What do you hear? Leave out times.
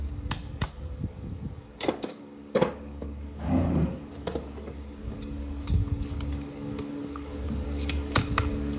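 Farrier's hammer and hand tools working nails and a steel horseshoe on a horse's hoof set on a hoof stand: scattered sharp metal taps and clinks, over a steady low hum.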